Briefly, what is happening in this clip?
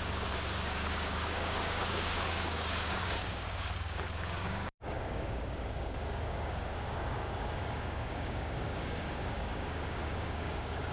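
Ranger utility vehicle on the move, its engine running steadily under heavy wind and road noise.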